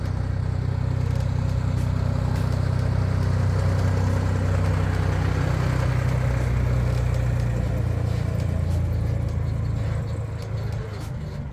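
An engine running close by, a steady low hum with rushing noise over it, that starts suddenly and fades near the end.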